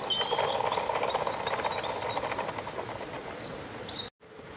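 A model train running on garden track: a faint motor hum with rapid clicking from the wheels on the rails, strongest in the first couple of seconds as it pulls away. Small birds chirp high and briefly over it. The sound cuts out for a moment near the end.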